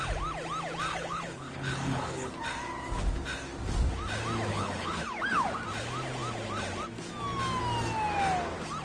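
Police car sirens in a fast rising-and-falling yelp, several overlapping, with one tone sliding down about seven and a half seconds in.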